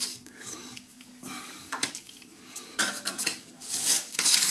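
Utility knife blade scraping and slicing through the paper covering of wooden track-bed pieces in short irregular strokes, with small clicks. The paper rustles louder near the end.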